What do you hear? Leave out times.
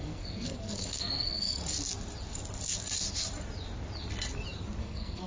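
Green chillies being slit on a boti blade.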